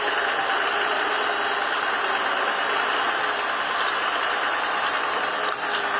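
SAME Laser 110 tractor's diesel engine running steadily under load as the tractor drags a heavy load of logs.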